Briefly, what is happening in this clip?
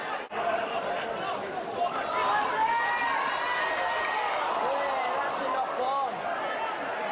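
Crowd chatter: many voices talking and calling over one another, no words clear.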